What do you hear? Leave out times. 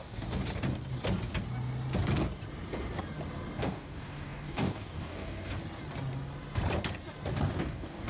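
Mack front-loader garbage truck's diesel engine running as it creeps along, with frequent metallic clanks and bangs from the Curotto Can and loading forks.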